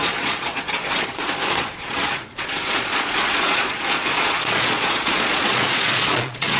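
Tissue paper and a plastic wrapping bag crinkling and rustling as a folded shirt is unwrapped by hand. The rustling grows louder for about two seconds past the middle, starting with a sharp crackle.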